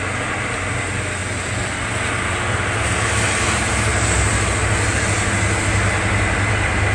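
Heavily loaded diesel cargo truck's engine running under load as it climbs the hill, with a low rumble that grows louder partway through as the truck draws near. Tyre hiss on the wet road and rain run steadily under it.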